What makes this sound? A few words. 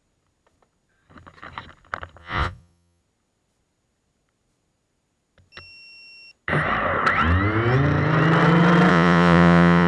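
drone motor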